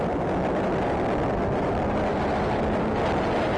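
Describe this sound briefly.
Race car engine heard from onboard, running hard at high revs with a steady engine note.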